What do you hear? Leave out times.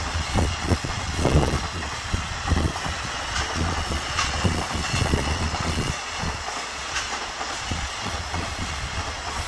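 JR Freight container train hauled by an EF210 electric locomotive passing close by at speed, its wheels clattering rhythmically over the rail joints.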